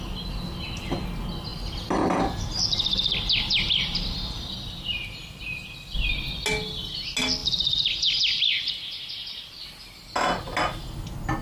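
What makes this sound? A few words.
bird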